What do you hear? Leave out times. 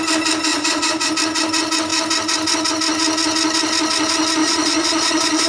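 Special-purpose double cutter and drill machine running under its electric motors: a steady, loud hum with a fast, even mechanical pulsing over it.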